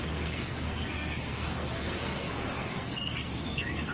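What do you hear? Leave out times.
Outdoor ambience: birds chirping in short scattered calls over a steady low background rumble.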